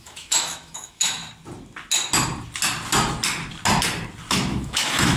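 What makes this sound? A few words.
hammer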